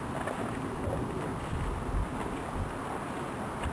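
Wind buffeting the camera microphone outdoors: a steady rough rush with low rumbling gusts.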